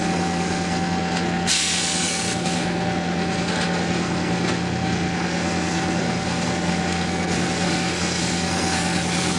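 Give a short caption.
EMD diesel locomotive's air horn heard from inside the cab.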